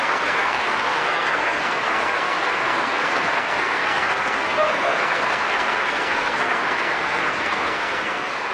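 Concert-hall audience applauding, a dense, steady clapping that fades away near the end.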